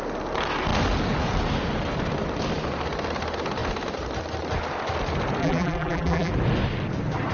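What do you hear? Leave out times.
Battle sounds: gunfire mixed with shell explosions.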